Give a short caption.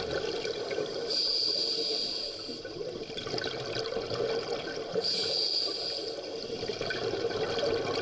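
Scuba divers' regulator breathing heard underwater.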